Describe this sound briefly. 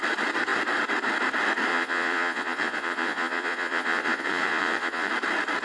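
Static from an XHDATA D-901 portable shortwave radio's speaker: a steady hiss with rapid crackling clicks as the dial is tuned across a shortwave band where no station comes in.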